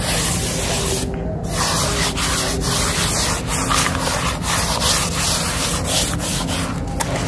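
Hands raking and crumbling dry, grainy white sand-cement mixed with crushed concrete: gritty crunching and rustling of the dusty powder and small grains, with a short pause about a second in.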